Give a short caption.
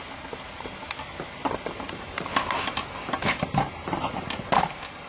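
Scattered sharp clicks and light knocks in a small, quiet room.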